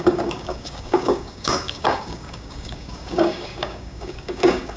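Hand tool and hands working at the burned shell and motor brackets of a Gotway ACM electric unicycle: scattered clicks and knocks, with a few sharp clacks about one and a half seconds in and one near the end.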